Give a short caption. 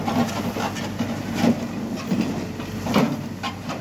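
HİDROMEK backhoe loader's diesel engine running steadily while the rear backhoe bucket works through gravel and soil in a trench. Frequent irregular knocks and clanks of the bucket and digging arm against stones sit over the engine drone.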